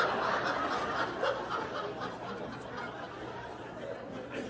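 Audience laughing, loudest at first and dying down over a few seconds.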